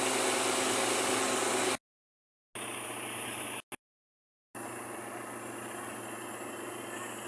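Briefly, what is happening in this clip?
Combine harvesters running steadily at work while unloading threshed rice through their augers.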